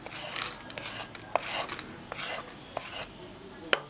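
A wooden spatula scraping roasted chana dal, curry leaves and dried red chillies out of a kadai onto a steel plate: repeated scrapes and the rattle of the dry spices falling, with a few sharp clicks near the end.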